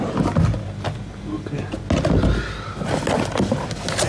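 Cardboard headphone box and its paper sleeve being handled and slid apart: scattered light taps and rustles, with a sharper knock about two seconds in.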